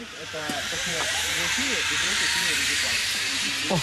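Zipline trolley running along a steel cable: a steady whirring hiss that swells over the first second as the rider comes overhead, with voices murmuring beneath.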